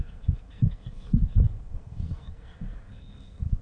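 A few dull, low thumps at uneven intervals, loudest about one and a half seconds in.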